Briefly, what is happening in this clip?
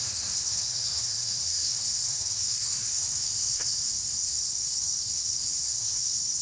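Steady, high-pitched chorus of insects, with a low rumble underneath.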